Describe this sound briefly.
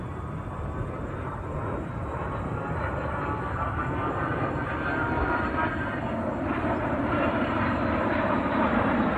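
Two A-10 Thunderbolt II (Warthog) jets flying past, their twin TF34 turbofan engines giving a high whine over a steady rumble. The whine rises in pitch as the jets approach.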